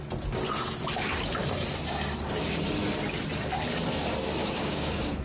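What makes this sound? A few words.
water tap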